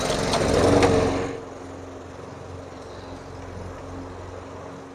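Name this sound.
lawn mower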